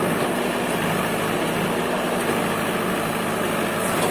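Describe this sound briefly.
JCB backhoe loader's diesel engine running steadily at an even speed, with a few faint knocks along the way.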